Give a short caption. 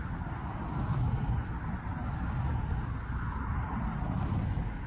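Jet airliner engine noise as an aircraft passes: a steady, noisy rush with a low rumble underneath, swelling and easing a little.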